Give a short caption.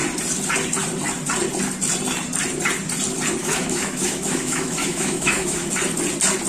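Hand-milking a cow into a steel bucket.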